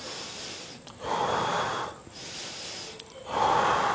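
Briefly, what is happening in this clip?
A man breathing slowly and rhythmically in a yogic breathing exercise.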